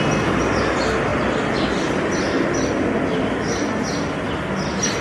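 Small birds chirping: a run of short, high, falling chirps, often in pairs, repeating throughout over a steady background hiss.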